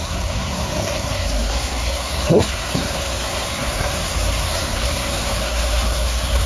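Steady low rumble with a faint hiss, broken by one sharp knock nearly two and a half seconds in and a weaker one just after.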